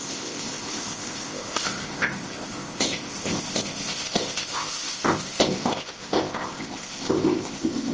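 Coarsely ground dried red chilli, black pepper and garlic sizzling in hot oil in a steel kadai, with a steady hiss. A steel ladle stirs the mix, scraping and clicking against the pan bottom at irregular moments.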